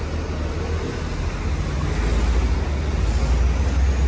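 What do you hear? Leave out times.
City street ambience.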